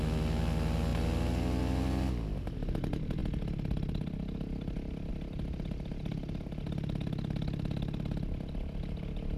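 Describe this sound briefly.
Paramotor engine running at a steady speed.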